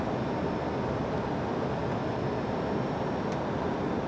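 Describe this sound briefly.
Steady rushing flight-deck noise of an Airbus A321 on final approach, unchanging throughout.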